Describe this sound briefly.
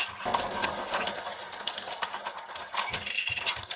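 Small metal clicks and rattles as a steel cleaver blade and a C-clamp are handled and set on a cast-iron drill press table.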